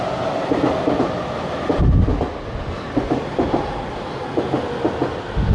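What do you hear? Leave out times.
JR E231-500 series electric commuter train pulling into the platform and slowing: its wheels clack over the rail joints while a faint motor whine slowly falls in pitch.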